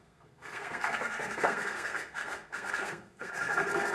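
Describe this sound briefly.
Handsaw cutting into a wooden 2x14 stair stringer to cut out a step notch.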